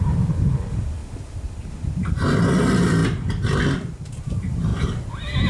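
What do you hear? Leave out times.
A horse whinnying.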